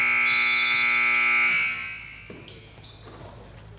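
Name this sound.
buzzer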